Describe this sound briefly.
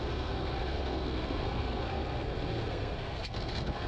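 Honda CT125's 125 cc air-cooled single-cylinder four-stroke engine running steadily while riding on a dirt track, heard from a camera mounted by the front wheel, mixed with wind and tyre noise.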